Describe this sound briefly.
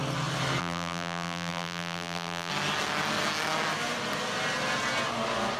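Engines of a pack of compact stock cars racing on an oval, several heard at once, their pitch rising and falling in sweeps as the cars pass and work through the turns.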